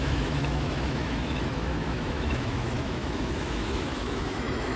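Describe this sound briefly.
Street traffic noise.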